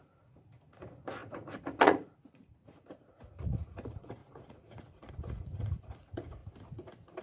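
Ratchet wrench clicking in quick runs as nuts are undone under the bonnet, with a louder metallic knock a little after one and a half seconds in.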